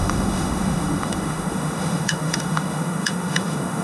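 A long-necked butane utility lighter being clicked three times, about a second apart, as it is tried in the wind, over a faint low background hum.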